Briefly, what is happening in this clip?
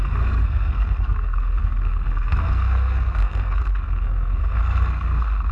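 Racing kart engine running loud and steady right behind the onboard camera, with heavy wind rumble on the microphone.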